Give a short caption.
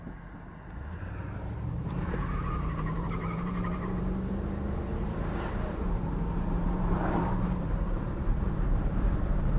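Inside the cabin of a 1973 Mercury Marquis Brougham on the move: low, steady engine and road rumble.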